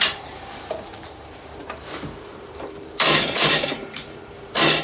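Handling noise from work inside a cardboard shipping box around the snowblower's parts. A light click comes near the start, then two pairs of short, loud scraping rustles, about three seconds in and again near the end.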